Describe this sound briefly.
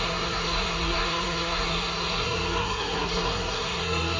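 Radio-controlled helicopter in flight, its motor and main rotor making a steady whine, heard from on board. The pitch shifts slightly a few times as it turns.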